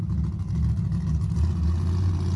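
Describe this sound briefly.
Monster truck engine running hard with a deep, steady drone.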